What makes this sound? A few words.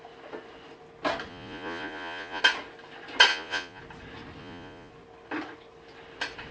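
dishes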